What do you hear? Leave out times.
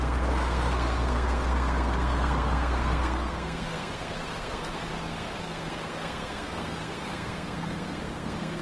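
Quad Mercury 450R outboards on an MTI-V powerboat running on open water.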